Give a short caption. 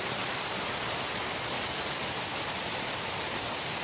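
Mountain waterfall pouring down a rock face and spilling over stone-walled terraced steps: a loud, steady rush of falling water.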